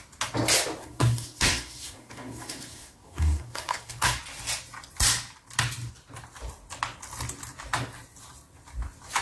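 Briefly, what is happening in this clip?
Irregular plastic clicks and taps of an Asus Eee PC 1015PX netbook keyboard as hands press across its keys and along its edges to seat it in the chassis.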